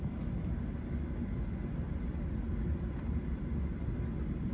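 Airliner taxiing, heard from inside the cabin: a steady, low-pitched drone of engine and rolling noise at an even level.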